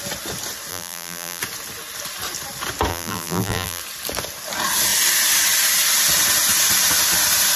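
Cauliflower rice poured into a hot pot, starting a loud, steady sizzle and hiss of steam about five seconds in, after a few short knocks.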